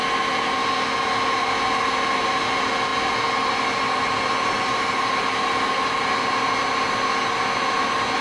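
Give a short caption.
Hot-air rework gun blowing steadily, a whirring hiss with a steady whine, heating the tablet's charging-port board to melt the solder while a new micro USB port is seated.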